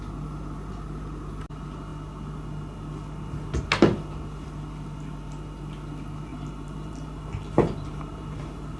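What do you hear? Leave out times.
A cat playing with a cotton swab on a wooden floor.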